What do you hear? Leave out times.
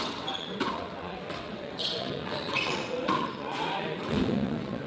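Frontón rally.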